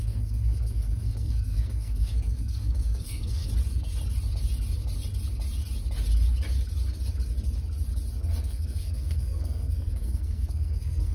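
Steel knife blade rubbing back and forth on a wet sharpening stone, a soft, faint scraping under a steady low hum.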